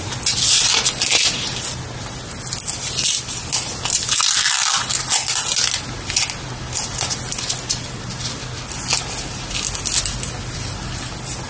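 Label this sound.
foil tape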